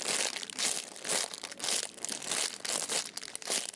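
Clear plastic packaging bag crinkling as hands squeeze and turn a squishy toy inside it, in irregular bursts several times a second.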